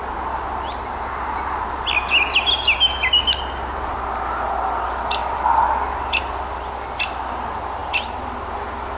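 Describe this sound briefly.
Wild birds calling in woodland.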